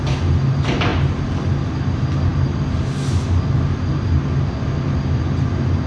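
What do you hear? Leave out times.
Steady low mechanical rumble of a running motor.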